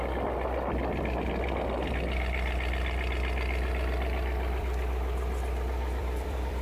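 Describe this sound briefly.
1956 Cadillac Sedan DeVille's 365 V8 idling steadily, heard close to the bumper exhaust outlets, running well now on its rebuilt fuel pump.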